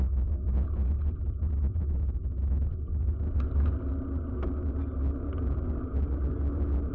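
Wind and road rumble on a camera riding along on a bicycle, with a run of jolts over cobblestones that gives way to a smoother ride about three and a half seconds in.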